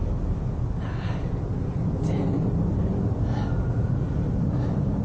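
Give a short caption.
A man breathing hard through a set of bodyweight squats.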